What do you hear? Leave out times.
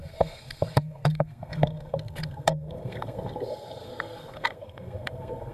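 Scuba diver breathing through a regulator underwater, heard through a waterproof camera housing.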